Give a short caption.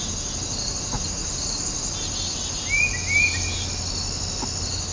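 Steady high-pitched insect chorus, like crickets, in woodland.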